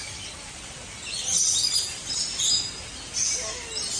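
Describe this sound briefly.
Small birds chirping in a bird-park aviary.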